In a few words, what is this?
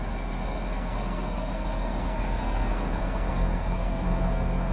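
wheel loader engine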